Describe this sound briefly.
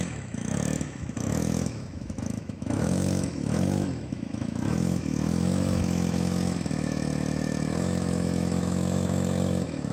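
Radio-controlled model warbird's four-stroke glow engine being run up on the ground.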